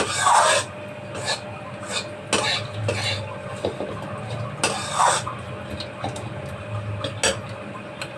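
Steel spatula stirring and scraping roasted gram flour (besan) around a steel kadai, in irregular strokes with clinks of metal on the pan. The strongest scrapes come about half a second in, around two and a half and four and a half seconds in, and near the end.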